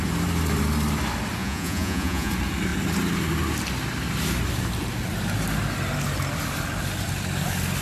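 Nissan Patrol off-roader's engine working under load as it churns through deep mud, revving harder about half a second in and then settling into a steady drone.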